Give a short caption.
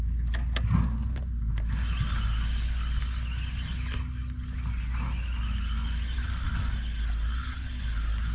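Spinning fishing reel being cranked, its gears whirring and clicking as line is wound in.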